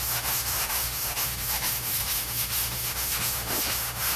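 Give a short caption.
Sandpaper on a hand sanding block scraping back and forth over a car's quarter panel coated in high build primer, in quick, rough strokes. This is block sanding to take off the guide coat and level and feather the primer.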